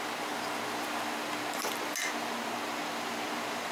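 Two short clicks, less than half a second apart, about two seconds in, as the piston of a seized Yamaha Zuma 50cc two-stroke engine is worked off its connecting rod, over a steady low hum.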